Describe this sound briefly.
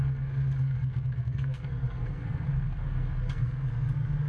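Volvo 855 race car's five-cylinder engine at racing speed, heard from inside the cabin.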